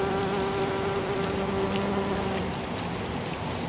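Bumblebee buzzing in flight around marigold flowers, a steady hum that fades out after about two and a half seconds, over scattered ticks of raindrops.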